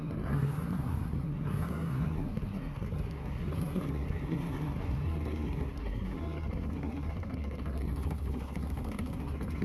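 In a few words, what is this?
tractor engine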